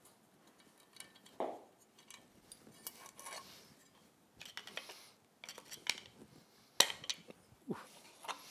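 Scattered metal clinks and knocks as the propeller and its hardware are worked off an outboard's splined propeller shaft and handled. The sharpest clank comes about six and a half seconds in.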